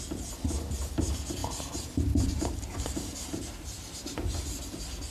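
Marker pen writing on a whiteboard: an irregular string of short scratching strokes as a word is written, one stroke a little louder about two seconds in.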